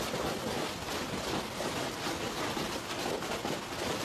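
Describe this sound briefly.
Large hailstones pelting down, a dense rattle of countless small impacts.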